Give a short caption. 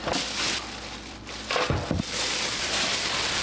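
Packaging being handled and opened: irregular knocks, scrapes and rustles of cardboard, moulded pulp trays and plastic.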